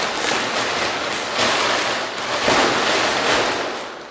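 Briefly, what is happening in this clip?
Crinkling rustle of a silver foil sheet wrapped around a performer moving on the floor.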